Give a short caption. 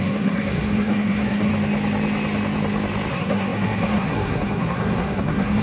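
Military helicopters, a UH-60 Black Hawk and a UH-1 Huey, running on the ground before take-off, with a steady low hum and the high whine of a turbine engine.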